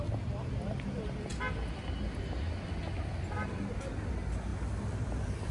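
City street traffic at night: a steady low rumble of passing cars, with faint voices in the background and two short high beeps about two seconds apart.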